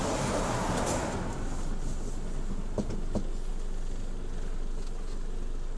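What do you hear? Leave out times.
Mitsubishi Fuso heavy truck driving, its engine and road noise heard from inside the cab.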